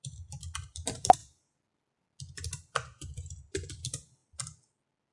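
Quick clicks of typing on a smartphone's on-screen keyboard, in two runs with a pause of about a second between them.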